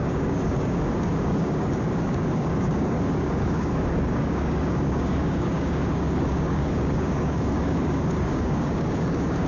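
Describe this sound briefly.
Jet airliner cabin noise in flight: the steady roar of the jet engines and rushing airflow, heard from a window seat inside the cabin.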